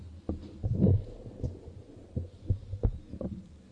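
A run of irregular low thumps, loudest about a second in and again near three seconds.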